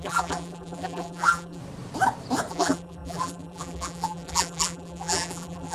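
Cardboard-stemmed cotton bud rubbing against an aluminium lens ring in short, irregular strokes, with small squeaks and scratches several times a second as it scrubs dust and old grease out of the grooves.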